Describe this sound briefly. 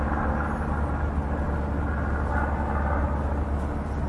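A steady low engine drone: a deep rumble under several held hum tones.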